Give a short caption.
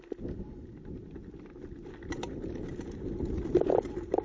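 Mountain bike rolling fast down a rocky dirt trail: a steady rumble of the tyres over dirt and gravel, broken by frequent sharp clatters and knocks as the bike jolts over rocks, some coming in quick clusters.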